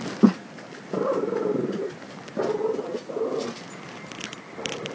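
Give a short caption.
Small Shih Tzu–Pekingese mix dog grumbling and whining in a series of short vocal bursts.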